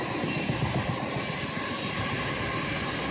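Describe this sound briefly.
An intermodal container freight train passing close by.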